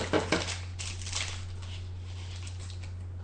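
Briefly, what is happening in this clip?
Trading cards and a hard plastic graded-card slab being handled.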